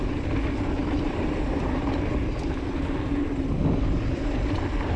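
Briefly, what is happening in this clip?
Mountain bike running fast down a dirt singletrack: a steady rush of tyre noise and wind buffeting the camera's microphone, with a constant low hum and a few faint sharp ticks from the bike and trail.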